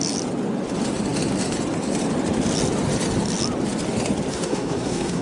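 Strong wind blowing across the microphone as a steady rushing noise, with four short high hisses.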